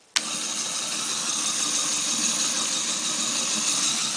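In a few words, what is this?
toy motor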